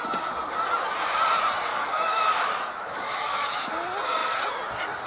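A flock of white laying hens in a poultry shed calling and clucking together, a steady chorus of many overlapping wavering calls. A single short click comes near the end.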